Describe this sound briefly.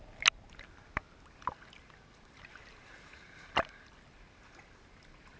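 River water sloshing and gurgling around a swimmer's waterproof action camera as it moves along and under the surface.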